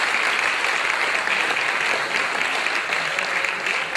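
Audience and panel applauding, dense steady clapping that begins to thin out near the end.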